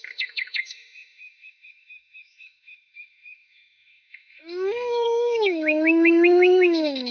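Woodland birds chirping and trilling, one repeating a short note about twice a second. About four and a half seconds in, a wolf howls once for about three seconds: the pitch rises slightly, holds, then falls away at the end.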